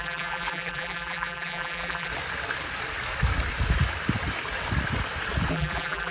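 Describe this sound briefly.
Pond water trickling and running steadily.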